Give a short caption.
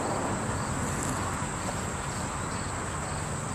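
Outdoor ambience of a steady, high insect trill over faint background noise.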